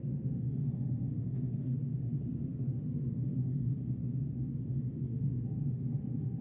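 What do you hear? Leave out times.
Steady cabin noise of an Airbus A330-300 in flight, heard from a window seat behind the wing.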